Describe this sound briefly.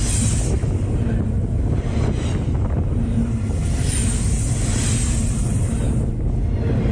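Double-stack container freight cars rolling past close to the rails: a steady heavy rumble of steel wheels on track with repeated clacks, and a couple of brief high-pitched screeches. Wind is also heard on the microphone.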